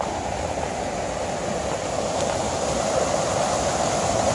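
Rushing water of a rocky mountain stream tumbling over small cascades, a steady rush that grows a little louder from about one and a half seconds in.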